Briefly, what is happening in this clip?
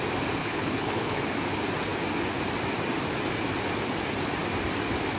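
Water rushing steadily through a dam's open spillway gate and pouring onto the rocky riverbed below.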